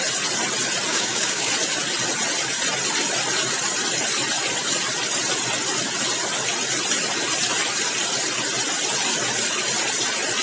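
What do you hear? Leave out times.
Steady rain falling on a tiled roof, a dense even hiss with faint scattered ticks of drops.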